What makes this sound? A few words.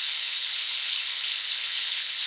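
pressure cooker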